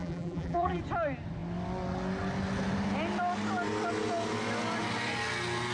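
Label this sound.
race car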